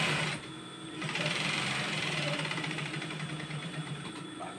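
Industrial sewing machine stitching fabric in two runs: it pauses briefly about half a second in, runs again, and stops near the end, with the steady hum of its motor underneath throughout.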